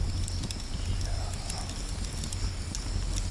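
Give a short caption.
Wood fire crackling in a campfire stand: scattered sharp pops at irregular moments over a low steady rumble.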